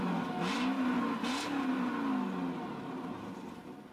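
Mercedes-Benz CL 500's M113 V8 revved twice through its quad exhaust pipes, the pitch climbing and falling with each blip, then sinking back toward idle.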